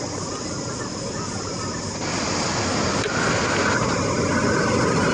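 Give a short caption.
Queensland Rail NGR electric multiple unit running into the station and along the platform.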